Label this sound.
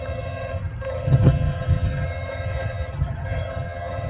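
horn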